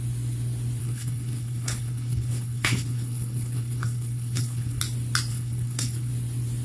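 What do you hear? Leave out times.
Scattered faint ticks, irregularly spaced, as a dotting tool taps small glue dots onto a river rock, over a steady low hum.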